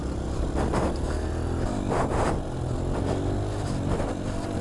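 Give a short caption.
Dirt bike engine running under throttle while being ridden, its revs rising and falling several times.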